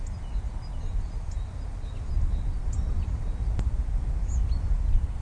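Outdoor countryside ambience: small birds chirping in short, scattered notes over a steady low rumble, with a single sharp click a little under four seconds in.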